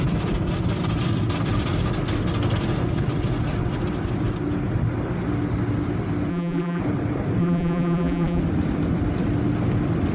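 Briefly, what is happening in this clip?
Automatic tunnel car wash heard from inside the car: water jets spraying over the body and windshield while the wash machinery runs with a steady hum and low rumble.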